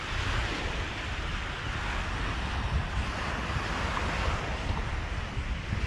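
Steady wash of surf, with wind buffeting the microphone.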